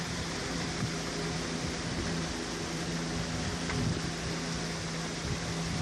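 Rabelo boat's engine running steadily under way: a low, even hum over a constant rush of noise.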